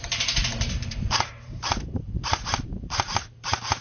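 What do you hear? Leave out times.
Airsoft rifle firing.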